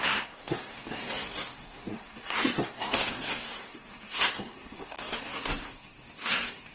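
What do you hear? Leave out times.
Dry dog kibble being scooped out of a plastic bag and poured into a clear pet-food jar. The plastic bag crinkles and the kibble rattles and clatters in irregular bursts.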